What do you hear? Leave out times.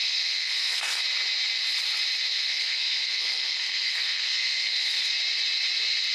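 Dense, steady chorus of insects at dusk, a shrill high hiss made of several close pitches.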